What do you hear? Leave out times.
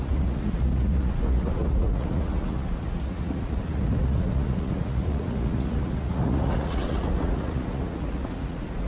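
Tropical cyclone wind and heavy rain, with the wind buffeting the microphone in a deep, steady rumble.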